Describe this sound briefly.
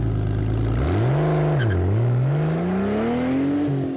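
A car engine revving hard.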